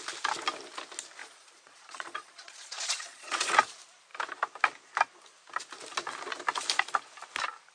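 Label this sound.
bamboo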